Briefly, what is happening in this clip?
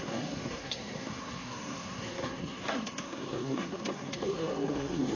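STILL forklift driving with a loaded pallet on its forks: a steady mechanical whine with scattered knocks and rattles.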